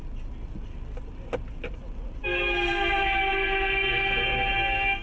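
Car horn held in one long steady blast of nearly three seconds, starting about two and a half seconds in, over the low rumble of traffic and engine noise.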